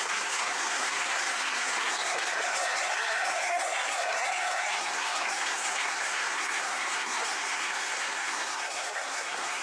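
Audience applauding steadily, with a few voices calling out over the clapping. The applause eases off slightly near the end.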